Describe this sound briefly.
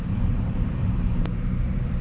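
Hotel-room bedside control panel beeping as its buttons are pressed.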